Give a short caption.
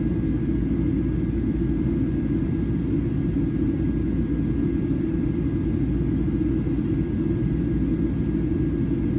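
Cabin noise aboard a Boeing 737-800 in flight: a steady, loud, low rumble of engine and airflow noise, with a faint steady high whine.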